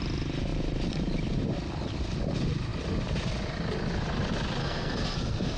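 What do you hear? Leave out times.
Motor vehicle on a dirt road: engine running with a steady low rumble and tyre noise as an SUV drives past close by.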